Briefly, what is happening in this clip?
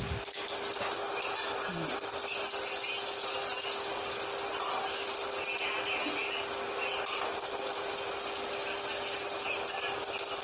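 Onion rings sizzling gently in shallow hot oil in a non-stick wok, with scattered clicks of metal tongs against the pan and a steady faint hum underneath.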